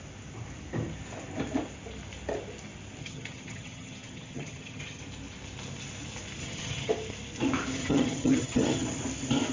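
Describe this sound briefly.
Seasoning frying in oil in a wok, a steady sizzle.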